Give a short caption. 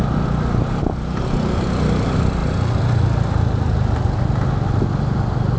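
Small motorcycle engine running steadily at cruising speed, heard from the rider's seat.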